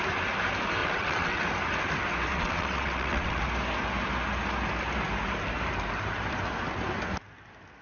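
Steady rushing rattle of model trains running along the track of a model railway layout. It cuts off sharply near the end, leaving a much quieter background.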